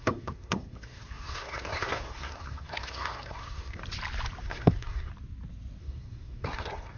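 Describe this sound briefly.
Shallow muddy water splashing and sloshing in irregular bouts as a woven bamboo basket is pushed and lifted through a flooded rice paddy, with water trickling back out through the weave and a few light knocks.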